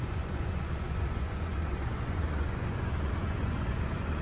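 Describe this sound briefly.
Helicopter engine and rotor noise heard from inside the cabin in flight: a loud, steady, deep drone that does not change.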